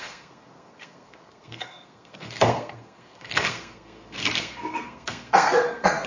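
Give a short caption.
Celery being cut with a chef's knife on a cutting board: a run of sharp, uneven knocks of the blade on the board, with rustling and handling noises before it.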